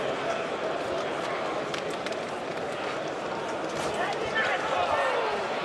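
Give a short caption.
Arena crowd noise during a boxing bout: many voices talking and calling out at once in a large hall.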